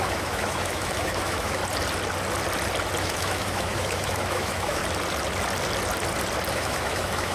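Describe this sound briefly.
Water flowing steadily in a continuous, even rush, with a low hum underneath that fades and swells.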